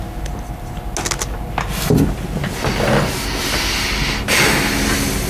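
Sparse clicks and taps on a laptop keyboard close to the microphone, with one sharper click a little under a second in and a duller thump just after. A softer, longer rustling noise fills the second half and swells about four seconds in.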